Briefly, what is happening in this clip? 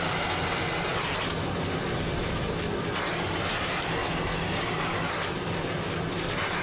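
Oxy-acetylene torch flame hissing steadily, with repeated stretches of sizzling as a damp rag is wiped over the torch-heated steel tabletop, quenching small hot spots to heat-shrink the warped plate.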